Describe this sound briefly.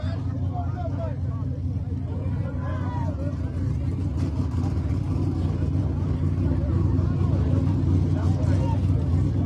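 Street-race cars' engines running with a steady low rumble, under the chatter of a crowd of spectators.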